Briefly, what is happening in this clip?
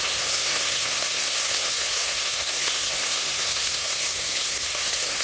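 Raw chicken pieces searing in hot oil in an enamelled cast-iron pot: a steady sizzle that starts as the first piece goes in and holds while more pieces are added and turned.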